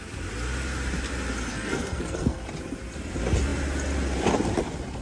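Jeep Gladiator crawling slowly over rocks: a low engine rumble that swells twice, with a few short knocks about halfway through and again near the end.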